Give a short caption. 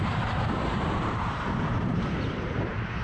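Wind buffeting the microphone.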